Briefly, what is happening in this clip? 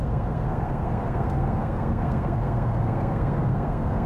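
Steady road and engine noise of a car driving, heard inside the cabin: a constant low drone with tyre hiss.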